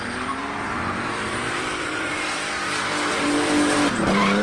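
A drift car's engine held at high revs while it slides, its rear tyres squealing and spinning. The engine note climbs slowly, dips sharply for a moment near the end, and rises again.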